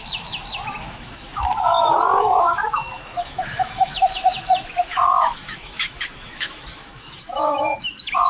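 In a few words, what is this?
bird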